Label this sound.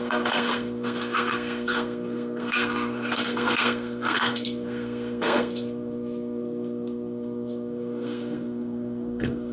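toy packaging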